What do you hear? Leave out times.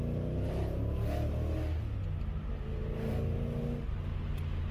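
Lexus SC400's V8 engine under way, heard from inside the cabin, with road noise: the revs climb and drop several times as the car accelerates and shifts through its five-speed manual gearbox.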